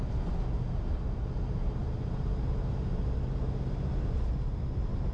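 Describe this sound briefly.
1948 Mercury's 239 cubic inch flathead V8 running steadily while driving, with road noise and a few faint knocks.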